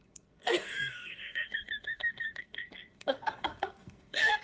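A young man laughing in delight. A sudden loud high cry comes about half a second in and trails off into giggles, then a run of quick, evenly spaced 'uhahaha' laugh bursts follows, with a louder burst near the end.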